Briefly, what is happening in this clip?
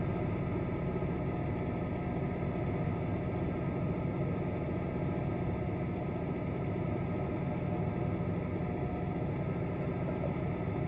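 A vessel's engine running steadily, heard underwater: an even, low drone that doesn't change.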